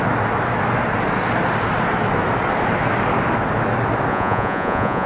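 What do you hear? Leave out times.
Jet engines of a four-engine Boeing 747 climbing out after takeoff, heard from the ground as a steady, even rumble.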